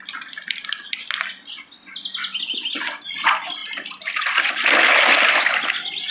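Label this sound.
splashing water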